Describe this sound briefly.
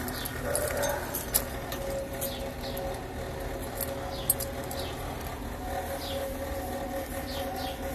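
Outdoor background of birds chirping in short, scattered calls, over a steady hum and a low rumble.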